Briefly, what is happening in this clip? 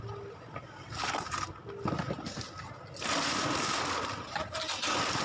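Plastic bags and packaged goods rustling and crinkling as they are handled and packed, with a few sharp knocks.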